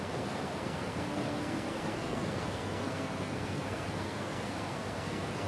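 Steady rushing of wind and water around a racing yacht sailing under spinnaker: an even hiss with no letup.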